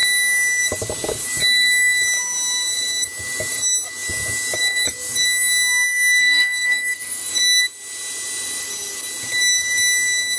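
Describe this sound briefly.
Compact trim router with a half-inch bearing-guided flush-trim bit, whining steadily at high pitch while it cuts the overhanging glued laminate end cap flush with the countertop edge.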